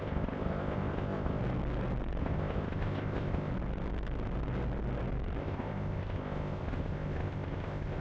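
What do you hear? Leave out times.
Loud, steady rush of wind and tyre noise on a bicycle-mounted camera's microphone as the bike rolls along asphalt, unbroken throughout.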